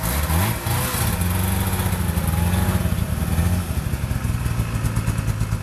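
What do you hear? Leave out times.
1971 Ski-Doo Valmont twin-track snowmobile's two-stroke engine running as the sled drives past.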